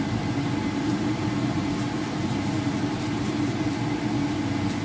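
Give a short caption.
Steady low mechanical hum, like a running kitchen appliance or fan.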